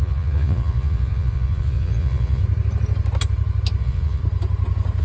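Side-by-side UTV engine running at low speed as the vehicle creeps along a dirt trail, a steady low throb. A few sharp clicks sound over it, around three and a half seconds in and again near the end.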